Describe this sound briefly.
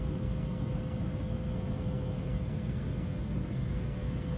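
Jet airliner cabin noise in flight: a steady low rush of engines and airflow, with a thin steady hum running through it.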